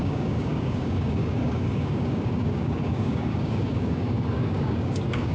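Steady low hum and rumble of supermarket ambience from open refrigerated produce cases and ventilation, with a couple of faint clicks about five seconds in.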